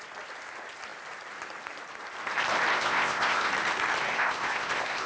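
Audience applauding, the clapping growing louder about two and a half seconds in.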